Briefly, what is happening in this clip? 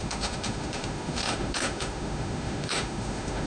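Sharp scattered clicks and small cracks from a scored porcelain stoneware tile as a tile breaker is slowly turned tighter on it: the tile is starting to crack along its score line.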